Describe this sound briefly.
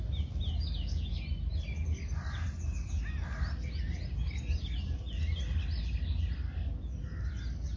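Several songbirds chirping and singing.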